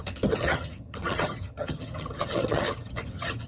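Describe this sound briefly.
Thin wood wall paneling being broken and torn off by hand: repeated irregular cracking, snapping and splintering crunches.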